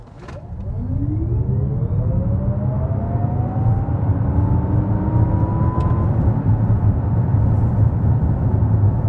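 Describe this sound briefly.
Lexus RZ 450e dual-motor electric car accelerating at full power, heard from inside the cabin.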